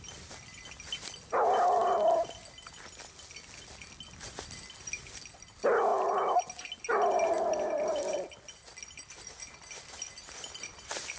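Basset bleu de Gascogne hounds baying while working a hare's scent. There are three long, drawn-out bays of about a second each: one about one and a half seconds in, and two close together near the middle.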